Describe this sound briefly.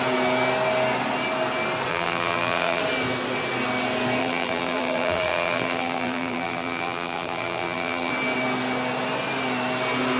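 Shark upright vacuum cleaner running steadily on carpet, a constant motor whine over the rush of air.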